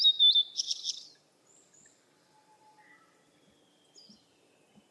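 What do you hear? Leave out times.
Songbirds singing: two long, rapid warbling phrases and two short runs of quick falling notes, with pauses between them.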